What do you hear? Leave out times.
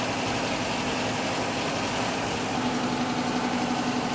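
Air-cooled flat-four engine of a 1960 Volkswagen Double Cab idling steadily.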